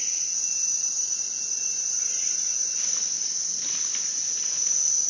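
A steady, high-pitched chorus of forest insects, one continuous shrill drone that neither pauses nor changes.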